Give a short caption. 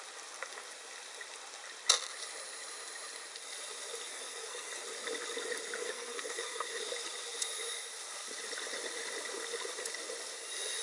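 Underwater noise picked up by a compact camera inside its dive housing.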